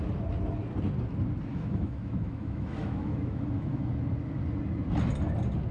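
Spinning roller coaster car rolling along its steel track: a steady, loud low rumble of wheels on rails.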